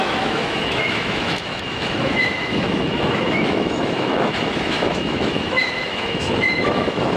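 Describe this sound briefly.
New York subway train running along an elevated steel structure.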